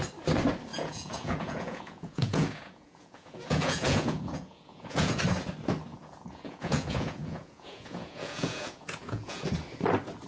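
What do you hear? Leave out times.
Oracle card decks being handled and set down on a wooden table: a string of knocks and clatters.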